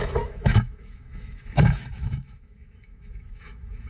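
Rhinos crunching and chewing a pumpkin close to the microphone, with two loud thumps about a second apart early on, then quieter crunching and rustling.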